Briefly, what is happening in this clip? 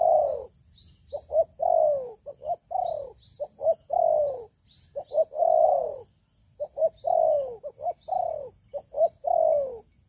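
Spotted doves cooing, loud and close, in repeated runs of two to four coos with short pauses between runs. Faint, quick, high chirps sound above the cooing.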